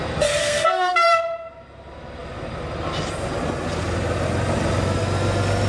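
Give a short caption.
Caravelle diesel railcar engines running at a station platform.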